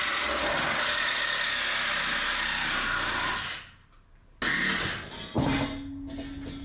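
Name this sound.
reciprocating saw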